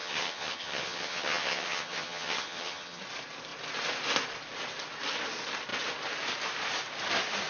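White plastic poly mailer being torn open by hand: continuous crinkling and rustling of the plastic with sharp crackles, and two louder rips about halfway through and near the end.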